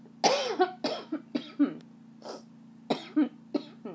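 A woman's coughing fit: several hard coughs in quick succession, with short gaps between them.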